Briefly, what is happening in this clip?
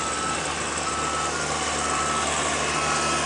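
Manitou telehandler's diesel engine working under load, its pitch rising and falling as the driver revs up and eases off.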